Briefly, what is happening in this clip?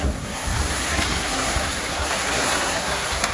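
Wind buffeting the microphone in gusts, over small waves washing onto a sandy shore.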